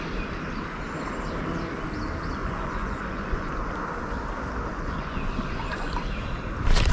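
Steady rush of shallow river water over a riffle, with a few faint bird calls. About six and a half seconds in comes a sudden loud burst of splashing and handling noise as the rod is swung up to set the hook on a striking fish.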